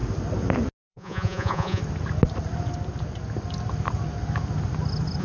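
A single sharp knock about two and a half seconds in, over a quiet steady background, with a smaller click before it and a brief cut to silence about a second in.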